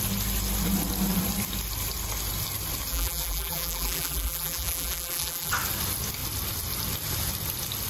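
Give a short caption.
Sardines shallow-frying in hot oil on a flat iron pan, a steady loud sizzle with bubbling.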